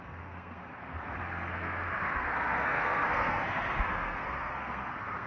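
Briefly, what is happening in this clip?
A passing vehicle.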